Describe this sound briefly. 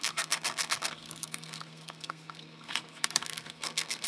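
Ratcheting hand driver with an 8 mm socket clicking in several quick runs of even clicks, with short pauses between them, as the nuts holding a stock door speaker are backed off.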